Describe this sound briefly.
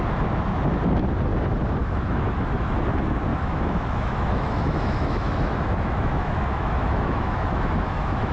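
Steady rush of wind over the microphone on a road bicycle moving at speed, mixed with the noise of car traffic alongside.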